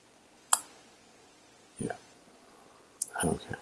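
A few faint, isolated clicks and soft taps from a laptop keyboard and trackpad as the test command is rerun, with near silence between them.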